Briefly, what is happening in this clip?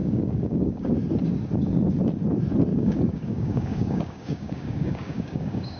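Outdoor street sound on a walk over cobblestones.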